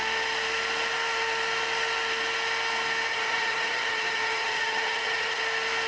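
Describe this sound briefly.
Compressed air from an air blow gun driving a DIY 3D-printed air turbine and its propeller.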